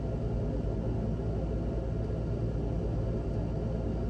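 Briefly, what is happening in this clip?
A large engine running steadily at an even speed.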